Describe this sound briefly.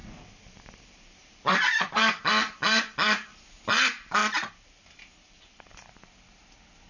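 White domestic duck quacking loudly in rapid bouts of five to ten quacks, five bouts with short pauses between them; the owner calls her angry.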